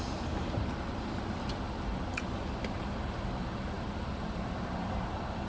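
Steady low rumble of idling car engines, heard from inside a car with its window rolled down, with a couple of faint clicks.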